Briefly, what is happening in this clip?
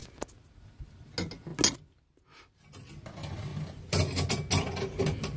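Wire clothes hanger scraping and clicking against the inside of a bathtub drain opening as it is worked about to fish out a drain plug, irregular with short pauses.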